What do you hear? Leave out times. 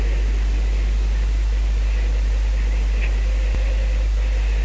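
Fishing boat's engine running steadily, a constant low drone with hissing noise over it.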